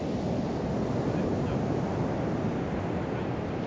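Ocean surf breaking on a gravel beach: a steady rush of waves.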